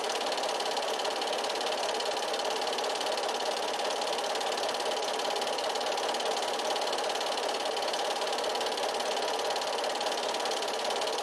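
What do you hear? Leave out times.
8mm film projector running: an even, unchanging mechanical noise from its motor and film-transport mechanism.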